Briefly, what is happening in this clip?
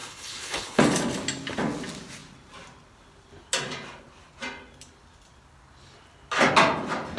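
Metal roll pan knocking and scraping against the pickup's rear body as it is shifted and lined up by hand.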